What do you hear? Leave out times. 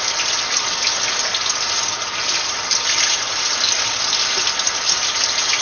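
Kitchen faucet running steadily as aluminium pistons are rinsed by hand under the stream.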